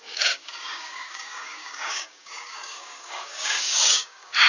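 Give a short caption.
Hand tools working wood.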